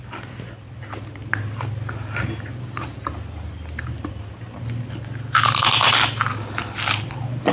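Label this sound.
chewing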